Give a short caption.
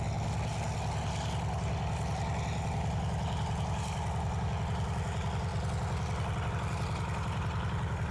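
Antonov An-2's nine-cylinder radial engine running steadily at low power as the big biplane taxis on grass.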